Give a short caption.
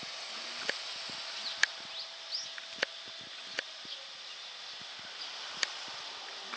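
Outdoor background noise with many short, high chirps like small birds calling.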